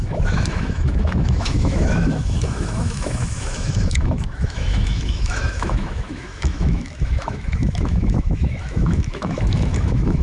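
Wind buffeting the microphone aboard a small fishing boat at sea: a steady low rumble with scattered short knocks and clicks.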